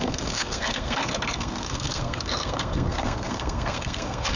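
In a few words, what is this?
metal scraping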